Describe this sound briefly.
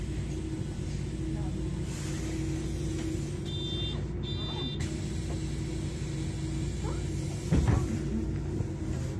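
Interior of a MAN city bus.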